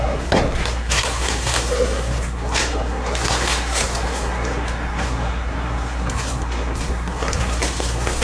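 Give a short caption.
Hands opening a cardboard Panini Absolute basketball card box and handling its packaging and cards: scattered sharp clicks and taps.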